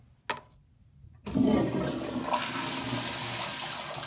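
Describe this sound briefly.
Tankless commercial toilet flushing.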